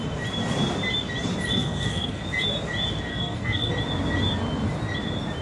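A steady series of short, high chirps at two pitches, about two or three a second, from a small animal calling in the background, over a faint room hum.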